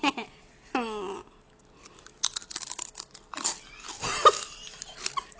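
A woman's short laughing vocal sounds, then crunchy food bitten and chewed close to the microphone: a quick run of sharp crunches, loudest a little under four and a half seconds in.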